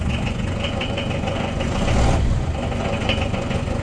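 Unimog diesel engine idling steadily at a freshly set idle speed, with a short louder patch about halfway through.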